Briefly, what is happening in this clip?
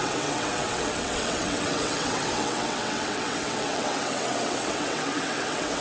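Kenmore Progressive upright vacuum cleaner running steadily as it is pushed over a hard vinyl floor.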